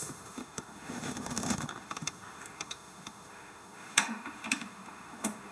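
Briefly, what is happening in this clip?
Plastic parts of a Moulinex Masterchef 750 food processor being handled, with the motor not running.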